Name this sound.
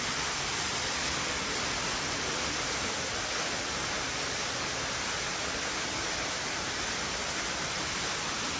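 hiss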